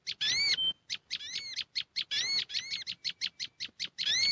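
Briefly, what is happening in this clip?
Recorded bird-trapping lure call of small songbirds.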